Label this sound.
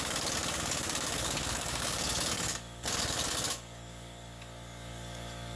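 impact wrench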